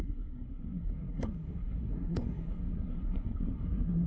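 Wind rumbling steadily against the microphone of a camera high up on a parasail rig, with two sharp clicks about one and a half seconds in and again a second later.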